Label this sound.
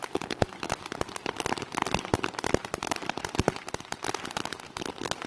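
firework fountain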